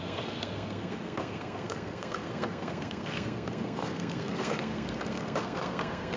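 Cardboard figure box being opened and its clear plastic blister tray slid out: scattered sharp clicks and crackles of card and plastic, the loudest a single click about one and a half seconds in, over a steady low background hum.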